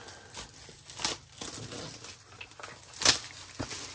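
Cellophane wrap being torn and pulled off a cardboard kit box, crinkling throughout, with sharp crackles about a second in and the loudest a little over three seconds in.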